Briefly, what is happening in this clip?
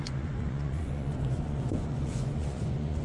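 Steady low machine hum.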